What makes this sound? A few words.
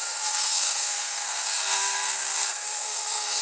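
circular saw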